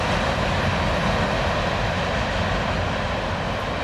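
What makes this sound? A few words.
freight train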